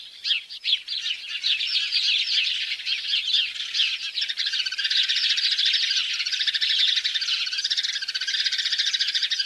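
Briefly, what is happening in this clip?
A dense, continuous chorus of chirping birds.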